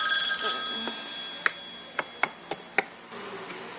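A ringing tone, like an alarm or a bell ringtone: several steady high pitches sounding together, holding for about a second and a half and then fading out over the next two seconds. As it fades, five sharp clicks follow, typical of hard plastic toys being tapped or handled.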